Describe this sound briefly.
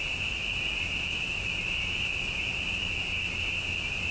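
Raccoon rustling and crackling through dry leaves in a few quick bursts, set against a faint, steady, high-pitched chorus.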